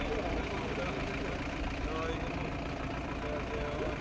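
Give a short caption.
A steady engine running.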